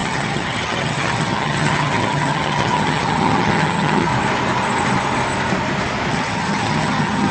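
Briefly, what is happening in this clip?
Märklin H0 model trains running on the layout track.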